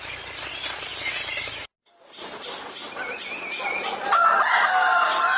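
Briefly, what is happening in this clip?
Dense chorus of a large flock of perched birds chattering and calling all at once.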